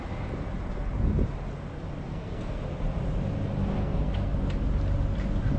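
Low, steady rumble of street traffic, swelling briefly about one and a half seconds in, mixed with wind buffeting the microphone.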